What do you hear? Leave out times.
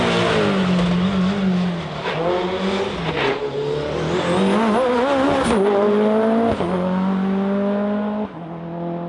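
Hillclimb race car engines revving hard as the cars come up the course one after another, the pitch climbing and dropping back at each gear change and easing off for bends.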